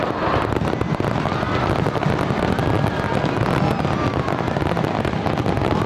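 Aerial firework shells bursting in a rapid, dense barrage, a continuous string of bangs and crackles with no pause.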